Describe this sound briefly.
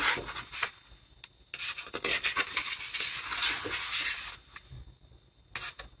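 Pages of a large illustrated art book being turned by hand.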